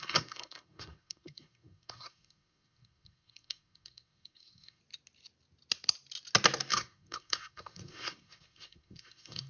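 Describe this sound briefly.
Hands handling a plastic pack of FriXion Clicker gel pens, with scattered clicks, knocks and rustles of the plastic as a pen is taken out.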